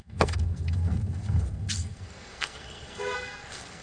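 Low rumble of a car driving, heard inside the cabin, which drops away about two seconds in. About three seconds in comes a short, steady horn toot.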